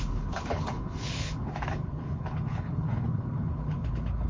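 Hands gathering small items: a few short rustles and light clicks over a low steady hum.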